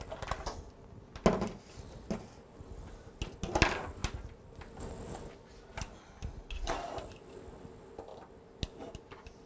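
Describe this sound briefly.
Clicks and knocks of an electric hand mixer and its beaters being handled.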